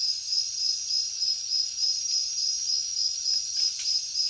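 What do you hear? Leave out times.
Crickets chirping in a steady chorus.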